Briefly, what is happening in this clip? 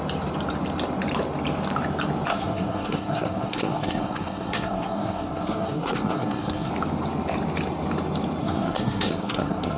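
A puppy eating soaked kibble from a stainless steel bowl: wet chewing with many irregular sharp clicks, over a steady low hum.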